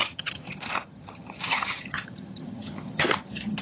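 A 160 latex twisting balloon squeaking and rubbing under the fingers as its nozzle is knotted, in short irregular squeaks and crackles.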